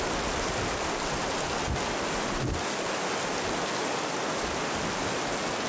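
Steady hiss of heavy rain, with two brief low thumps about one and a half and two and a half seconds in.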